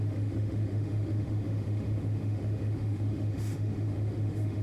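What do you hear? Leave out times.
Jet engines of a McDonnell Douglas MD-88, its rear-mounted Pratt & Whitney JT8D turbofans, heard from inside the cabin near the tail. They run with a loud low hum and a fast throb.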